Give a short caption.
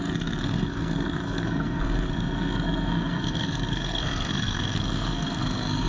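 Riding-mower derby car's V-twin engine running through twin open exhaust stacks, its level shifting a little, with a few short knocks.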